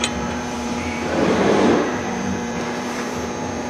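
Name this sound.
gearbox parts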